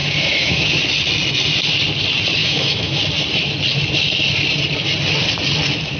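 Steady background hiss with a faint low hum and a few faint clicks from handling over a glass bowl.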